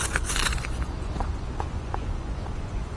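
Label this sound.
fish splash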